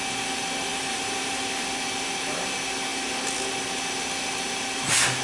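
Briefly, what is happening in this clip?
KIWA KNH-426X horizontal machining center running idle under power: a steady mechanical hum with a constant whine.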